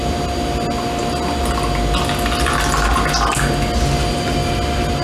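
White vinegar poured from a plastic bottle into a plastic measuring cup: a faint trickling that grows a little about two seconds in and tails off after about three and a half seconds.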